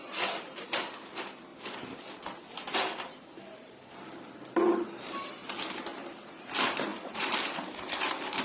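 Newspaper crinkling and rustling in irregular bursts as a folded newspaper liner is handled and pressed down into a plastic dustbin. One sharp knock, the loudest sound, comes about four and a half seconds in.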